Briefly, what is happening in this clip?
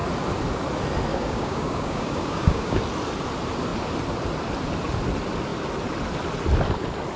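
Shallow creek water running among rocks, a steady rushing.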